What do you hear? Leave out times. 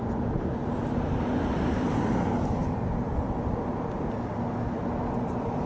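Wind rushing over the action camera's microphone, together with tyre and road noise from an electric bike rolling along a paved street, with a faint steady low hum underneath.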